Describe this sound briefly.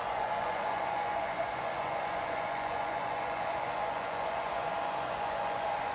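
Handheld hairdryer blowing steadily on a dog's wet coat: a rushing hiss with a faint steady whine.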